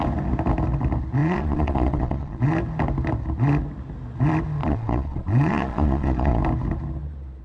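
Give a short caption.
BMW 850i G14's 4.4-litre twin-turbo V8 through a custom sports exhaust, blipped again and again at a standstill.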